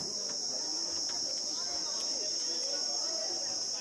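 Insects singing in one steady, high, even drone, with faint voices murmuring beneath.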